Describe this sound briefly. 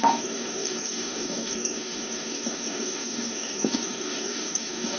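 A metal spoon knocking and scraping against a pan and a plate as halwa is served out.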